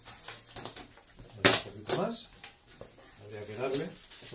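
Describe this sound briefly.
Plastic Makedo safe-saw cutting through corrugated cardboard in short, irregular strokes, each a brief rasp, following a line pre-scored with the roller.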